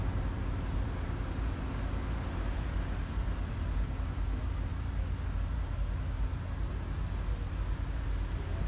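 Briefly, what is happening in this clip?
Steady low rumble of fire engines running their pumps to throw water jets.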